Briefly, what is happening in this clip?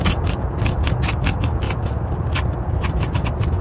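Metal spoon scraping seeds and stringy pulp out of a halved raw spaghetti squash: a continuous run of quick, irregular scratchy scrapes and clicks.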